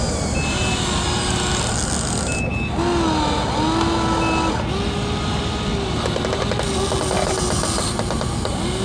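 Electric motors of radio-controlled Huina excavators whining as the arms and buckets move, the pitch sliding up and down and stopping and starting with each movement. A quick run of rattling clicks comes about six and a half seconds in.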